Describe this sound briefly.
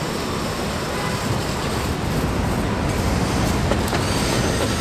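New York City Subway train of R32 and R42 cars running on a curved elevated steel flyover: a steady rumble of wheels on the structure, with thin wheel squeal from the curve coming and going and some clicks over rail joints.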